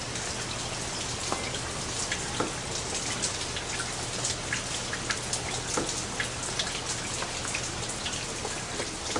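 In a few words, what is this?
rain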